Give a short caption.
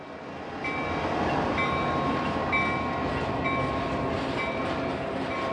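Freight locomotive air horn sounding a series of chord blasts.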